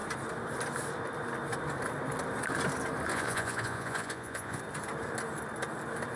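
Truck driving on a rough, rutted dirt road, heard inside the cab: a steady engine drone and road noise, with the cab rattling and knocking over the bumps, most around two and a half seconds in.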